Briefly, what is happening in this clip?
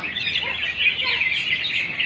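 Many caged green leafbirds (cucak ijo) singing at once: a dense, continuous chorus of fast, high chirps and trills.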